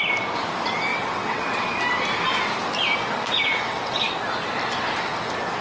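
Wild birds chirping: short calls repeated every second or so, each a quick downward slide, over steady outdoor background noise.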